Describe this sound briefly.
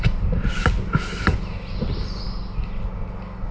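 Small birds chirping outdoors.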